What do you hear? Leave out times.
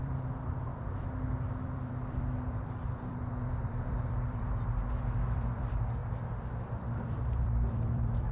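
A steady low hum with one higher overtone, over outdoor background noise.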